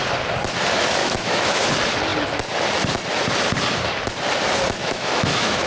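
Weco 'Insomnia' consumer firework battery firing in quick succession, about two sharp bangs a second as the shots launch and burst, over a continuous crackle and hiss.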